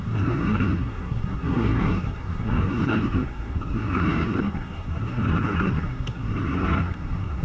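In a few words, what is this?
kayak paddle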